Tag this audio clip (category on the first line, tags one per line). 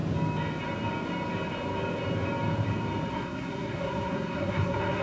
Soundscapes > Other
away
background
bells
celebratory
distant
far
Greek
Orthodox